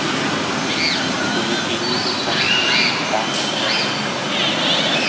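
Repeated short, high chirping calls scattered over a steady outdoor background hiss.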